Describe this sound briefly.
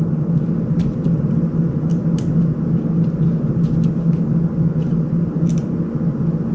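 Steady low hum with scattered light clicks and taps as small screws and the plastic prop guard of an FPV drone are handled and worked loose.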